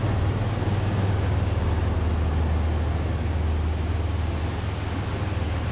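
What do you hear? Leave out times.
Fountaine Pajot MY40 motor catamaran under way: a steady low engine drone with a constant rush of wind and water over it.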